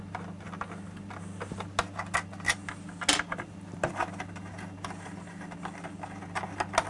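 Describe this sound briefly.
Irregular small clicks and taps of hand-tool work: a 4mm Allen key working fixings out of a cylinder mower's casing, with screws and small metal parts set down on a wooden workbench.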